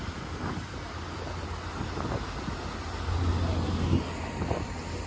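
Passenger ferry's engines giving a steady low drone under a hiss of wind and churning wake, heard from the open upper deck; the drone grows a little louder about halfway through.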